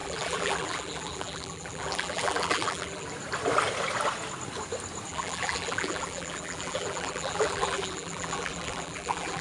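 Rainy-night water trickling and running, with irregular louder splashes every second or two.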